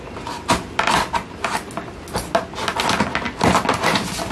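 Cardboard box and its packaging being handled and opened by hand: a run of short clicks, scrapes and rustles, with one sharp knock about three and a half seconds in.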